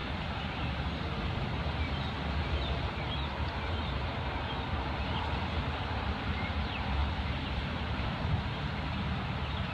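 Steady background noise with a low rumble, and faint short bird-like chirps now and then.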